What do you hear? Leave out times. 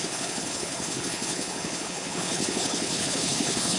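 Small vertical band sawmill running steadily, its blade ripping lengthwise through a mahogany log.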